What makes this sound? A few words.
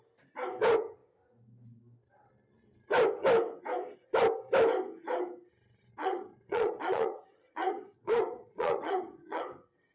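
dog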